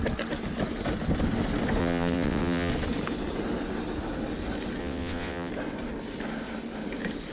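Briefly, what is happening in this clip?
Mountain bike riding fast along a dirt singletrack: steady rumble of the tyres on the dirt and the rattle of the bike.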